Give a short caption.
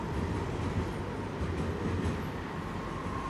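Bombardier Eurotram low-floor tram approaching and passing close by, its wheels rumbling and clicking on the rails with a steady high whine.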